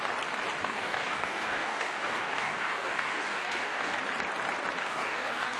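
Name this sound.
audience applause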